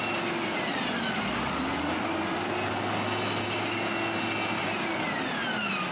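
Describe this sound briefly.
WHITEGMC Xpeditor WX-42 roll-off truck's diesel engine revving up, holding, and dropping back again and again.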